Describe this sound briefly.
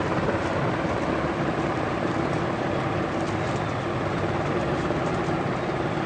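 Encon Crompton Greaves Princess ceiling fan running steadily: an even whoosh of air from the spinning blades with a low motor hum underneath.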